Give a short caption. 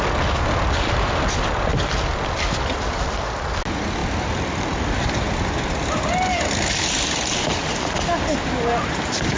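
Fat bike riding along a leaf-covered dirt trail, tyres rolling over leaves and roots with the bike rattling and knocking, under heavy wind noise on the microphone.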